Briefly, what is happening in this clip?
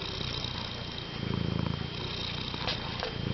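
Domestic cat purring close up.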